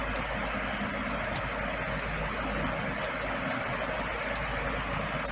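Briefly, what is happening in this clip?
Steady background noise with a low hum beneath it.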